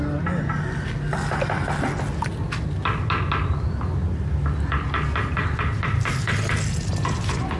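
Water splashing and sloshing as a hand and a small glass container scoop through a shallow styrofoam fish tank, with a quick run of irregular splashes in the middle. A steady low hum runs underneath.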